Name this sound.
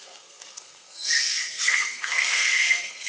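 plastic bag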